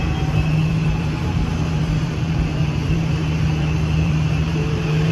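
Dual-shield flux-cored arc welding with .045 wire at about 21 volts: the arc runs with a steady hiss as a vertical uphill bead is pushed up the joint, over a steady low hum.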